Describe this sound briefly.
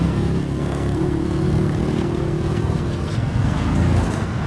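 Street traffic noise.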